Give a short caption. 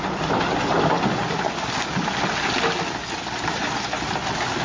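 Loaded tipper dump truck's diesel engine running steadily while the body is hoisted.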